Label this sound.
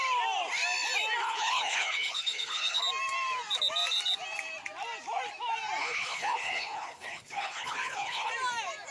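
crowd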